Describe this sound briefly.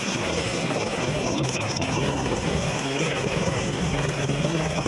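AH-64 Apache attack helicopter running on the ground. Its twin T700 turboshaft engines whine steadily while the main rotor turns.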